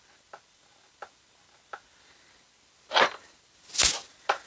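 Hand screwdriver driving a felling-dog screw into a chainsaw's plastic housing: faint clicks as the screw turns, then a couple of louder clicks and a sharp knock about four seconds in.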